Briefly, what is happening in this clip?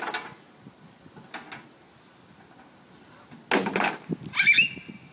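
Knocks and thumps of a toddler moving about on a playground slide's platform.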